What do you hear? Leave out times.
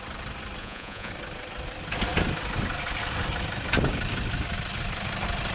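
Toyota Hilux's turbodiesel engine running at low revs as the pickup crawls down a steep sandy track.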